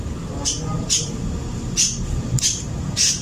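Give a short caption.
Flint lighter being struck over and over.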